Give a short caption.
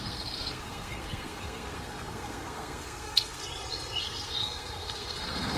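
Steady outdoor background noise with a few faint high chirps and a few sharp clicks.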